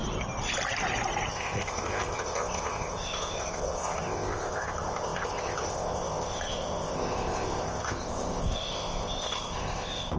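Water being poured from a plastic container into a glass Pyrex measuring cup: a faint trickle and splash. It is the water a methanol injection nozzle sprayed during a flow test, being measured. There are light handling knocks about half a second in and near the end.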